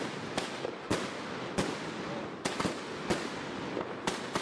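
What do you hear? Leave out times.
Aerial fireworks going off.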